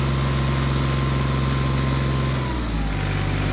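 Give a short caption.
A tractor-style engine running and revving: the pitch steps up, settles, drops back.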